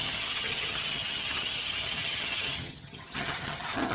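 Water from a bathroom faucet running steadily into a ceramic sink basin, shut off about three seconds in; a sharp click follows near the end.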